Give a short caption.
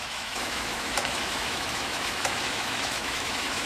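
Scallops sizzling in garlic butter in a frying pan on a portable gas stove, a steady frying hiss with a few light clicks of metal tongs against the pan. The sizzle grows a little louder.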